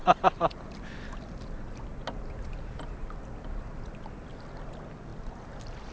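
Steady wind rumble on the microphone, with water lapping against a kayak hull and a faint tap or two from gear on the boat.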